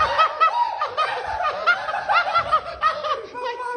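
Fits of high-pitched laughter, short repeated giggles several times a second, dying down near the end.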